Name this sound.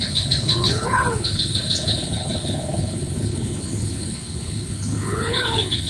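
cat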